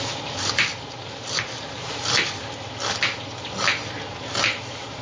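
Knife cutting food, a slow stroke about every three-quarters of a second, with a steady low hum underneath.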